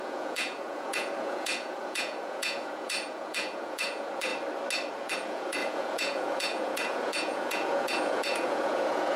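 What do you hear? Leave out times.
A hand hammer strikes a red-hot steel bar on an anvil, forging a flat on the bar's end.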